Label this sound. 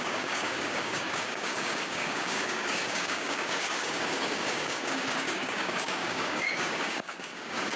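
train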